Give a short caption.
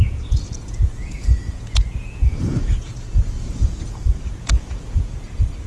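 Small birds chirping and singing off and on, over low, irregular thumping noise on the camera microphone.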